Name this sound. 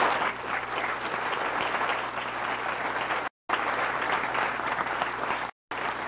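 audience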